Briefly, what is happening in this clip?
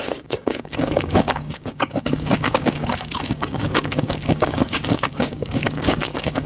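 Close-miked eating: black-sauce fried noodles slurped and chewed wetly, with crunchy bites of kimchi and shrimp in a quick run of clicks and smacks.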